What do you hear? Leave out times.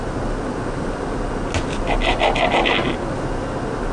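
Knife sawing back and forth through canned buttermilk biscuit dough and scraping on a plastic cutting board, in three short spells of quick strokes.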